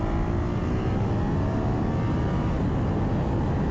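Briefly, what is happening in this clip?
Ducati Hypermotard 939's twin-cylinder engine under acceleration.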